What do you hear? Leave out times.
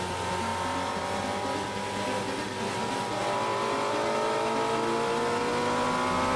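Sport bike engine heard from on board.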